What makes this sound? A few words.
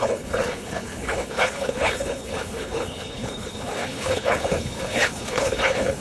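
spatula on wok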